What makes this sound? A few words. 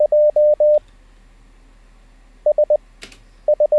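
Morse code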